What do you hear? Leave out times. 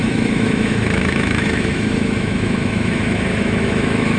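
Sport motorcycle engines running at road speed with wind rush.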